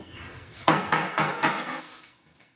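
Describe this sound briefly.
Claw hammer driving nails through plywood, fixing glued shelves into a cabinet carcass: quick runs of knocks on the wood, stopping and starting several times.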